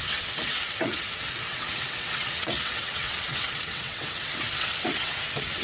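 Sliced red onions sizzling in hot oil in a stainless steel pan, stirred with a wooden spoon that scrapes and taps against the pan several times.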